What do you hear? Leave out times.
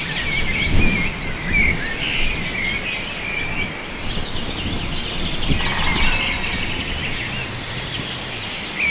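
Mixed forest birdsong: several birds chirping and trilling at once.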